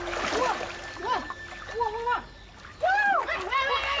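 Water splashing as two boys wade and work their hands in a shallow stream, with short calls from a voice that rise and fall in pitch; the loudest call comes about three seconds in.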